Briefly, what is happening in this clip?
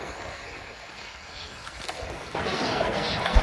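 Creek water running and trickling.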